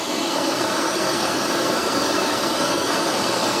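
Propane torch flame burning with a steady, even hiss and rush as it heats the spiral bimetal of a fan-and-limit switch.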